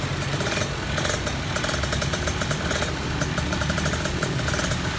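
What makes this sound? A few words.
motorcycle engine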